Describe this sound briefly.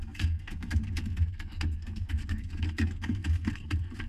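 Halibut thrashing on a boat deck.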